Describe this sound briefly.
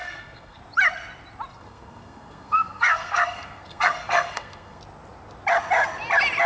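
Small terrier-type dog barking in short, high-pitched yips, a few at a time with gaps, some led in by a brief whine.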